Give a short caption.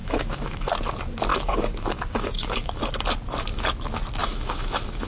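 Close-miked chewing of spicy stir-fried webfoot octopus (jjukkumi), a steady run of many small wet clicks from the mouth.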